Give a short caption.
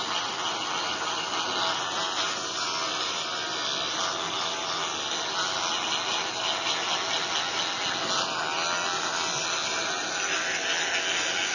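Electric toothbrush buzzing steadily in a capuchin monkey's mouth as he chews and brushes with it, with an occasional click.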